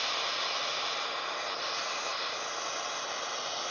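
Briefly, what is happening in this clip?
Handheld propane torch burning with a steady hiss, its blue flame played over a lump of snow.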